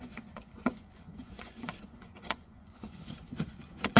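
Plastic A-pillar trim panel being pulled and worked loose from its retaining clips: scattered clicks and small plastic rattles, with a loud snap near the end.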